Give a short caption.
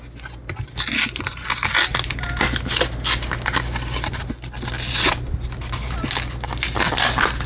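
Trading card booster pack wrapper being torn and crinkled open by hand, a stubborn, hard-to-open pack.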